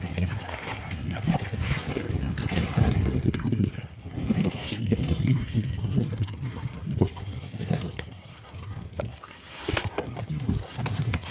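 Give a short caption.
Wind buffeting the microphone in uneven gusts, over water lapping against a boat's hull, with a few sharp knocks.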